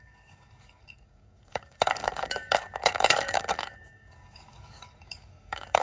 This audio plays dog food poured into a bowl.
Food, Kibble